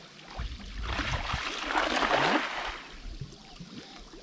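Water splashing and streaming as a cast net is worked through a shallow river pool, building about half a second in and loudest near the middle before fading.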